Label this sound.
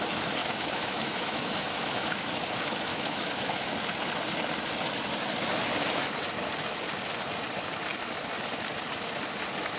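waterfall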